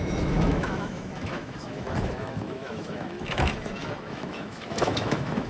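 An elevator chime rings once as the doors open, fading within about a second, followed by low room noise with a couple of soft knocks.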